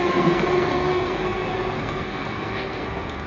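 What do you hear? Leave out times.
Merseyrail electric multiple unit accelerating away, its traction motors giving a whine of several tones that rise steadily in pitch together.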